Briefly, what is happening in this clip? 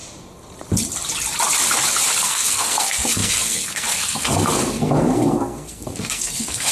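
Water gushing out of a large corrugated hose onto the concrete floor of a flood-test tank.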